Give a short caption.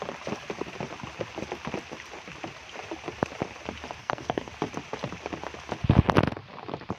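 Steady rain falling on foliage, mud and puddles.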